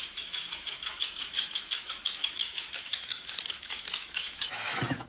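Rapid clicking and tapping of a small pet bird's claws on a hard tiled floor as it runs, many taps a second. About four and a half seconds in comes a short, louder rush of noise.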